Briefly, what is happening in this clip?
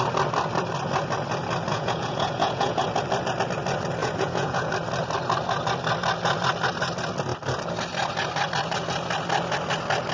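Scroll saw running with a No. 9 blade, cutting a thick walnut blank: a steady, rapid buzz of the reciprocating blade as it saws through the wood.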